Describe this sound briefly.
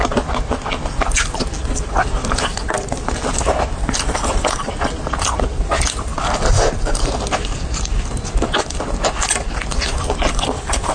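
Close-up chewing and biting of sauce-coated fried chicken from a drumstick, with many irregular sharp crunches throughout.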